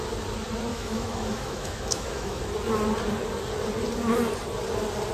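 Many honey bees buzzing around an open hive: a steady hum that wavers in pitch.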